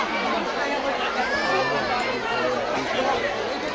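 Many people talking at once: a steady, loud chatter of overlapping voices, with no single clear speaker.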